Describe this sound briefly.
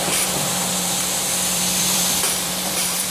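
Automatic cap assembly machine running: a steady motor hum with a fainter whine above it, under a hiss and a stream of irregular clicks and clatter from its pneumatic stations and the caps moving along the feed rails.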